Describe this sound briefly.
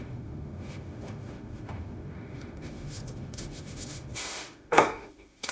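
Hand tools working wood.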